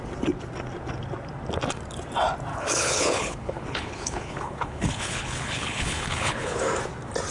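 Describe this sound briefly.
Chewing and biting of spiced sheep's head meat, with gloved hands tearing and scraping the meat off the skull bones. The sounds are irregular wet clicks and smacks, with no steady rhythm.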